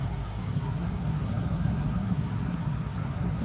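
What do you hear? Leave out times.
Heavy diesel engines running steadily as an excavator loads soil into a dump truck.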